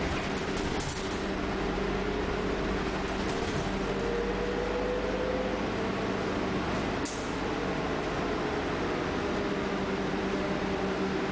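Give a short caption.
Scania K310UD double-decker bus on the move, heard from inside the passenger saloon: its Scania DC9 diesel engine and ZF Ecomat automatic gearbox hum steadily.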